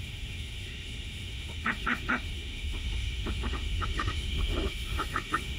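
Domestic ducks quacking: three loud quacks about one and a half seconds in, followed by a run of softer, quicker quacks.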